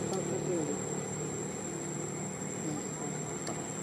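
Steady high-pitched insect drone, one unbroken tone.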